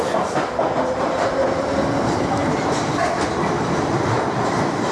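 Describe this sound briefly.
Inside a London Underground 1973 Stock Piccadilly line train running through a tunnel: steady rumble and clatter of the wheels on the rails.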